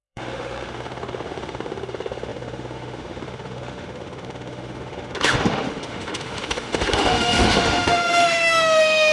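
Light single-engine helicopter hovering with a steady hum. About five seconds in comes a loud crash with clattering debris as it strikes and hits the ground. After that a loud high whine slides down in pitch and then holds steady.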